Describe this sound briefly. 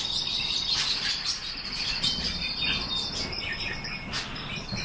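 Pet finches, among them a male Eurasian bullfinch, chirping and singing without a break.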